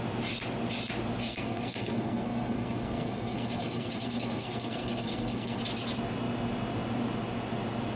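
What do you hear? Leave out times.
A nail buffer rubbing over fingernails: stretches of steady sanding hiss alternate with runs of short, quick strokes.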